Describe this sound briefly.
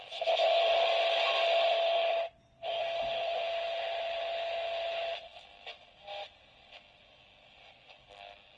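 ROCKA 11-band portable radio (a Kchibo KK-9813 clone) being tuned across the shortwave band, heard through its own speaker: hiss and static with snatches of signal coming and going.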